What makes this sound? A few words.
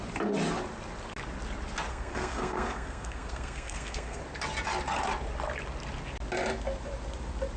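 kitchen sounds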